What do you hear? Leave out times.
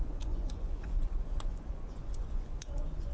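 Small sharp clicks and taps of plastic laptop parts being handled and pressed back into the chassis during reassembly, over a steady low rumble.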